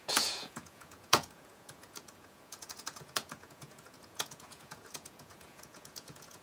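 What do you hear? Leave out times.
Typing on a Kensington Slim Type (K72357USA) scissor-switch keyboard: a quick, continuous run of quiet, light keystrokes.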